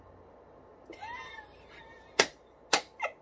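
Woman laughing, stifled behind her hand: a short high squeal that rises and falls about half a second in, then two sharp cracks half a second apart, then a run of quick fading laugh bursts.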